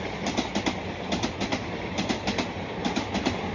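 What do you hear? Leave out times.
Express passenger train hauled by a WAP-5 electric locomotive passing at speed.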